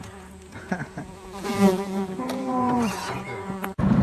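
A steady buzzing hum with a few short rising-and-falling calls over it. About three and a half seconds in, it cuts abruptly to a louder, rougher boat motor running, with wind on the microphone.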